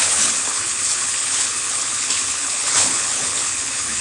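Vegetables frying in a lidded pan on a gas stove: a steady sizzle with a few faint pops.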